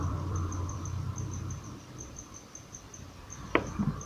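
A sharp knock near the end, then a softer bump, as a metal watch-movement holder is set down on the workbench. A faint high chirping repeats several times a second in the background.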